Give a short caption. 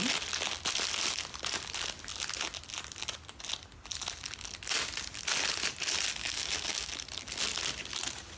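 Plastic packaging crinkling and tearing in the hands as a make-up sponge is unwrapped: a dense run of irregular crackles.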